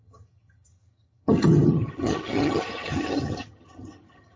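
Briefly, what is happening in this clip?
1984 Mansfield Mohican toilet flushing.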